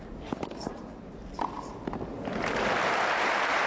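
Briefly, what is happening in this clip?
Tennis rally on a grass court.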